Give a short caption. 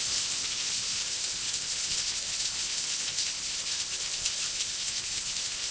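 Rainstorm: steady rain falling, an even hiss with a dense patter of drops on surfaces and a faint low rumble underneath.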